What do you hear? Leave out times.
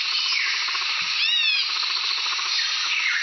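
Nature ambience: a dense, steady chorus of calling wildlife.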